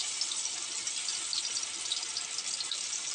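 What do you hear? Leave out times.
Spice-batter-coated brinjal slices sizzling as they deep-fry in hot oil in a kadhai.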